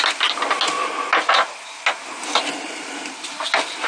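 Small clicks and taps of a starter cord being handled and wound onto the pulley of a model hit-and-miss engine, with several sharp clicks in the first second and a half, then sparser, fainter ticks.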